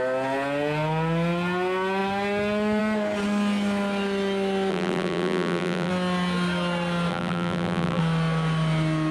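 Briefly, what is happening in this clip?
140cc two-stroke motorcycle engine with a racing exhaust, run at high revs on a chassis dyno. The pitch sags slowly.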